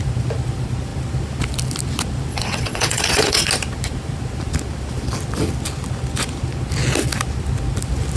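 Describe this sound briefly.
Slime and soft clay handled in a glass bowl: scattered sticky clicks.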